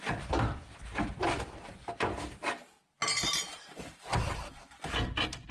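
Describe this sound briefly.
Irregular knocks, clunks and scraping as a van's front hub, brake disc and ABS sensor wire are handled and shifted during front suspension work, in bursts with short pauses between them.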